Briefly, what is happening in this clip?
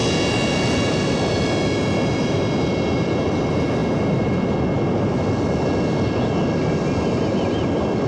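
Homemade electric RC airplane (a 60%-scale FT Explorer) in flight: a steady rush of air with a faint, steady whine from its electric motor and propeller.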